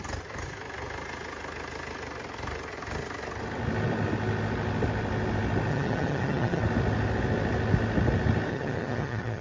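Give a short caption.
Diesel engines running steadily.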